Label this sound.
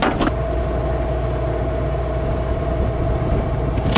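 grenade launcher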